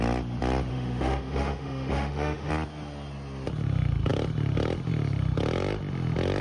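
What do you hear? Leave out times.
Yamaha NMAX V2 scooter's 155 cc single-cylinder engine running through an aftermarket MT8 muffler with stainless tip: idling.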